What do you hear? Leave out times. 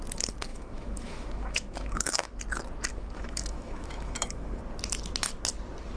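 Close-miked biting and chewing of crab: irregular crunches and sharp clicks as shell and flesh are bitten, with wet mouth sounds, over a steady low hum.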